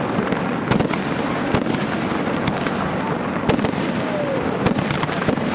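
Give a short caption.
Aerial fireworks shells bursting: a dense, unbroken run of bangs and crackles.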